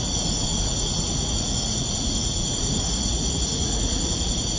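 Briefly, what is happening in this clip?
Steady, high-pitched trilling of night insects.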